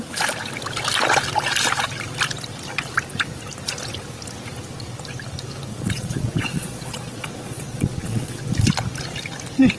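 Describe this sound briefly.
Shallow muddy water splashing and sloshing, with many irregular sharp splashes and trickling, as catfish are caught by hand.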